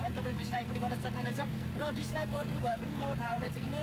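A vehicle's engine running steadily, heard from inside the cabin, under a man talking in a language the recogniser did not catch.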